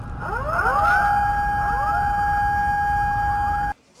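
Tsunami warning sirens sounding: several wails climb in pitch one after another and settle into one loud, steady tone over a faint low rumble. The sound cuts off suddenly just before the end.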